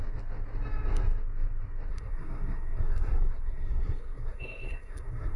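Steady low rumbling background noise with scattered faint clicks.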